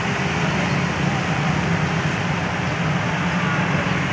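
Steady road noise of a moving vehicle: a constant low engine hum under an even hiss of tyres on a wet road.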